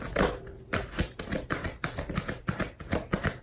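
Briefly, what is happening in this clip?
Oracle cards being handled and sorted by hand: a run of quick card flicks and taps.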